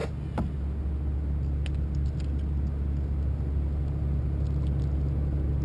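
Light clicks and ticks of a rod and spinning reel being handled: two sharp clicks under half a second in, then a few faint ticks around one and a half and four and a half seconds in, over a steady low hum.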